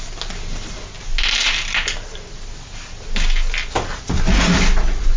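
Rustling and handling noises from nitrile-gloved hands moving small parts: a brief rustle about a second in and a longer one near the end, with a few faint clicks.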